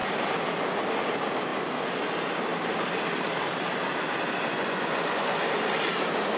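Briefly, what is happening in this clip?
A freight train's cars rolling past at speed, mixed boxcars and centerbeam flatcars: a steady rush of wheels on rail with repeated clicks over the rail joints.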